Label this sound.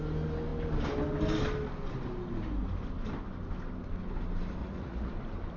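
bus engine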